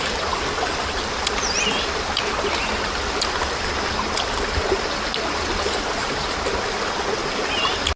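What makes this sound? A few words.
stream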